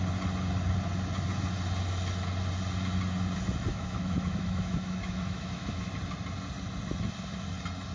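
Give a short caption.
Kubota DC70 combine harvester running steadily while cutting and threshing rice: a constant low engine hum.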